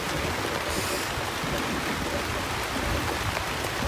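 Heavy rain falling steadily, a dense even hiss of drops on leaves and ground, with a single sharp knock about four seconds in.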